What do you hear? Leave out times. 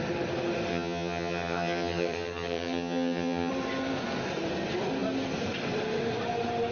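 Steady roar of a street-stall wok burner under a large wok of nasi goreng frying and sizzling as it is stirred with a metal spatula.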